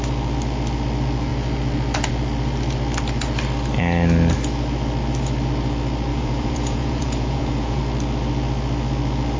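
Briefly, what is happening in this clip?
Scattered clicks of a computer keyboard and mouse, a few at a time with pauses between, over a steady low electrical hum.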